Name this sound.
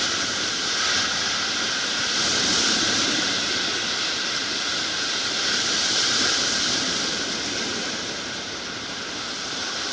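ocean waves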